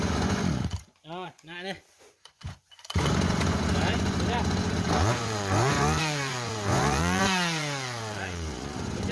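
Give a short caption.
Mitsubishi TL26 two-stroke brush-cutter engine, running bare off its shaft.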